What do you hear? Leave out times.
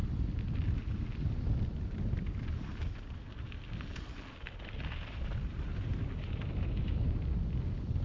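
Wind buffeting the microphone of a camera on a mountain bike descending a dirt trail, a steady low rumble, with the scattered clatter of the tyres and bike over the ground.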